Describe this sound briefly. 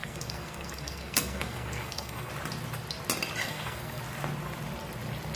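Batter-coated bitter gourd slices deep-frying in hot oil in a kadhai: a steady sizzle with fine crackling.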